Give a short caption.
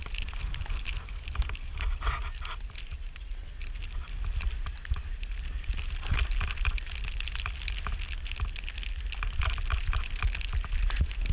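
Skis sliding and scraping over packed snow at speed, a continuous crackling hiss, with steady wind rumble on the camera's microphone.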